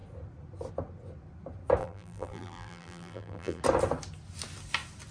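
A footed tray rocking on a tabletop: a few sharp knocks as its glued-on feet tap the table, the loudest about two seconds in and a cluster around four seconds, with rubbing and sliding between. It wobbles because the middle foot keeps it from sitting flat.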